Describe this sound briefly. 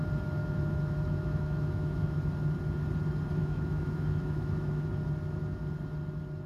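Steady cabin noise of an Airbus A220-300 in flight, from a seat over the wing: the drone of its Pratt & Whitney PW1500G geared turbofans and airflow, with a strong low hum and a few faint steady higher tones.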